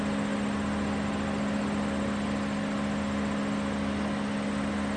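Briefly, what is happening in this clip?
Steady low mechanical hum that holds the same pitch throughout and never changes, with a faint high insect buzz above it.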